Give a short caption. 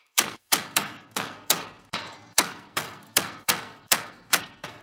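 Rhythmic percussive soundtrack.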